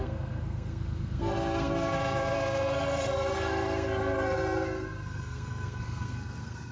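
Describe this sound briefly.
CSX ET44AH locomotive's Nathan K5HL five-chime air horn sounding two long blasts, the opening of the grade-crossing signal.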